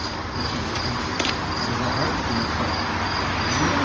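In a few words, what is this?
cricket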